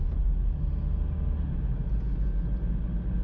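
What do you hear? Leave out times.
Car driving, heard from the car: a steady low road rumble.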